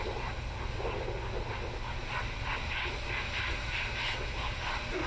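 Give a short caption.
Open-air ambience of a waiting crowd: scattered faint, distant voices and calls over a steady low hum.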